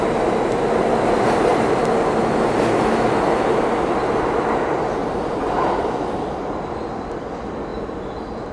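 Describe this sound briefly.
R160B subway train with Siemens propulsion pulling out of the station. Its motors give a rising whine as it gets under way, with a few sharp clicks.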